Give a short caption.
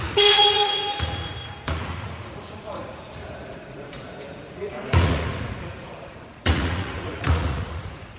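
A basketball bouncing now and then and sneakers squeaking on a hardwood court, each impact echoing through a large, mostly empty sports hall.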